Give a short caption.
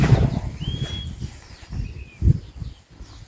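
Rustling of large squash leaves as a patty pan squash is picked, over a low rumble, with a few short, high bird chirps.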